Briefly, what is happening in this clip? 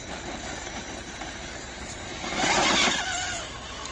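Axial XR10 radio-controlled rock crawler working over rock: a faint steady whine from its electric drivetrain.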